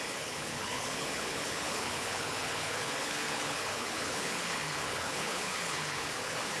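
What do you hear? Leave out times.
1996 GMC truck's gasoline engine running, its speed rising and falling a little in places. It runs smoother and no longer stumbles with its distributor cap freshly cleaned; the owner thinks crust on the cap had kept it from sparking right.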